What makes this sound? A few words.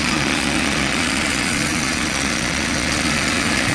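engine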